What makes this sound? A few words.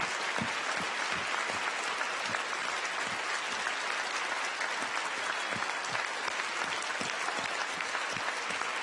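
applause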